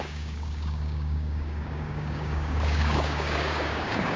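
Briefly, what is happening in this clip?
Small sea waves washing up a sandy beach and drawing back.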